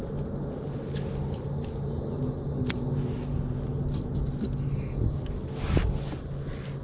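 A steady low rumble with a faint humming drone, over which a few sharp clicks come as fishing tackle is handled while a soft-plastic swimbait is threaded onto a hook, the clearest about three seconds in and another about six seconds in.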